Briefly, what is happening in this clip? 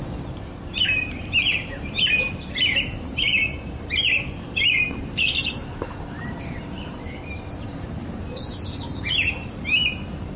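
Mallard ducks on the water, with faint calls and clicking sounds.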